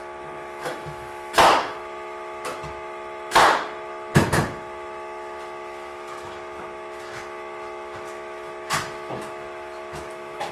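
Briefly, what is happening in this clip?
Pneumatic nail gun firing nails into the wooden loft framing.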